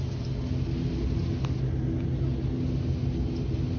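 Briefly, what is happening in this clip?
Turboprop airliner's engines heard from inside the passenger cabin while the aircraft taxis: a steady low drone with an even hum.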